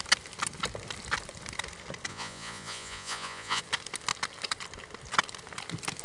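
Eggs frying in a pan on a small folding wood-burning stove, with the twig fire burning beneath: an irregular run of sharp pops and crackles, several a second, over a low sizzle.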